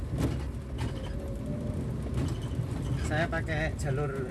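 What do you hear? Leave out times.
A 2007 Daihatsu Terios TX running on the road, heard inside the cabin as a steady low rumble of engine and road noise. A voice wavers along over it.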